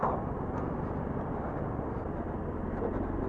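Bajaj Pulsar NS200 single-cylinder motorcycle running at low speed, a steady mix of engine and road noise with no changes in pitch.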